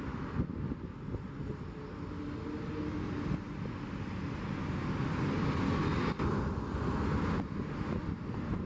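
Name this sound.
jet engine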